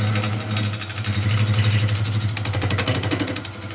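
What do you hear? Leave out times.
Wood lathe running while a gouge cuts a spinning epoxy-resin and wood bowl blank: a steady motor hum under a continuous scraping of the cut.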